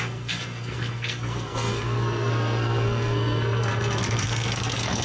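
Steady low hum of a fishing boat's machinery, with a few sharp knocks in the first second or so. From about two seconds in it grows louder as the anchor windlass hauls in the anchor rope.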